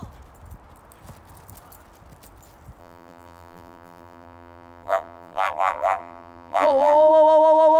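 Dogs barking: a quiet stretch, then about four quick barks, one long steady-pitched call of about a second and a half, and two more barks near the end.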